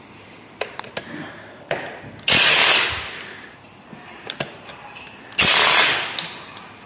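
Ryobi cordless impact wrench hammering in two short bursts about three seconds apart, undoing the water pump bolts, with a few light clicks of the socket and bolts in between.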